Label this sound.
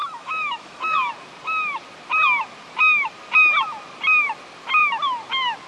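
bird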